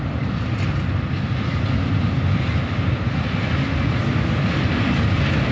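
An approaching freight train, a low rumble growing steadily louder as it nears.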